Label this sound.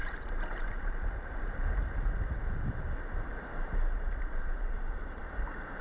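water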